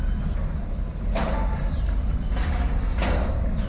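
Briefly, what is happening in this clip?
Small 4x4 (a Suzuki Jimny) driving over a rough dirt track: a steady low rumble of engine and tyres.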